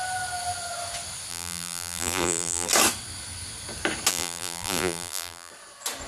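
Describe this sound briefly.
Four sharp clicks from the key and ignition area of a Honda Beat scooter.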